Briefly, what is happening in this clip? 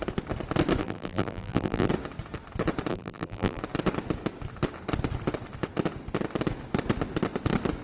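Fireworks bursting close overhead: a dense, unbroken run of rapid pops and crackles from many shells going off one after another.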